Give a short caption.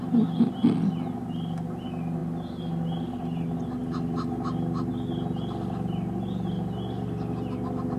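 A vehicle engine idling with a steady low hum that pulses regularly, while small birds chirp again and again in the background.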